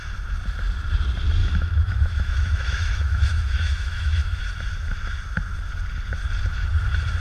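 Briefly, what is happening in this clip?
Wind buffeting an action camera's microphone on a moving snowboarder, a steady low rumble, with the hiss of the snowboard sliding over snow.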